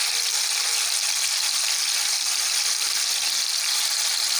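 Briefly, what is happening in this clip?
Masala-coated fish pieces shallow-frying in a little oil on a tawa: a steady sizzle.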